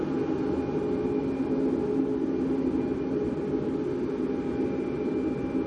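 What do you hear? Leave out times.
Cessna 208 Caravan's single turboprop engine at takeoff power as the plane rolls and climbs away.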